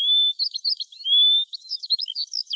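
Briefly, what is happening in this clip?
Songbird chirps, quick trills and rising whistles.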